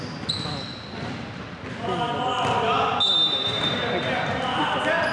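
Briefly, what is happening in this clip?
Basketball game play in a large echoing gym.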